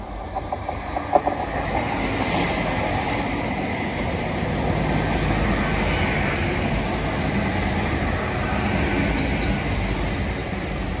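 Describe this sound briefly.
Hitachi Class 802 bi-mode passenger train arriving at a station platform and slowing to a stop. Its wheels rumble steadily over the track.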